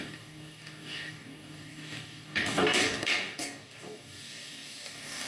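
Pottery trimming tools clinking and clattering as they are picked up from a wooden board, a cluster of clinks about three seconds in. Near the end a steady scraping hiss sets in as trimming of the clay pot on the turning wheel begins.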